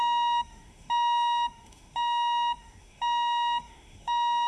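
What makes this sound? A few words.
level crossing buzzer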